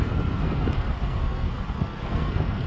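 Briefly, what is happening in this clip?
Motorbike riding along a road: wind rumble on the microphone over the bike's engine running steadily.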